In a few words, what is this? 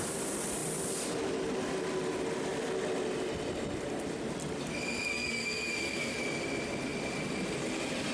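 train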